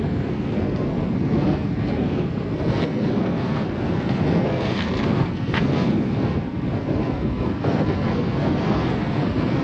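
Wind buffeting the microphone: a steady low rumble, with a few faint brief scratchy sounds over it.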